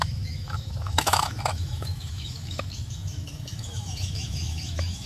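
Handling noise as a plastic toy train car is put down among grass: scattered light clicks and a brief crackly rustle about a second in, over a low steady rumble.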